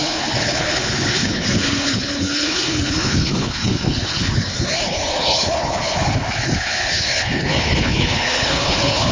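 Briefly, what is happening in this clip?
Nitro RC truck engine revving high.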